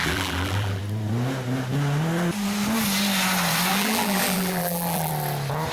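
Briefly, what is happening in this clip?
Renault Clio rally cars driven flat out on a wet tarmac stage: the engine revs rise and fall through repeated gear changes and lifts off the throttle, with the tyres skidding as the cars slide through the corner.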